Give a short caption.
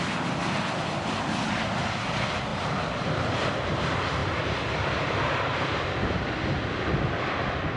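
Boeing 737-800's CFM56-7B turbofan engines in a loud, steady rush as the airliner rolls out after touchdown.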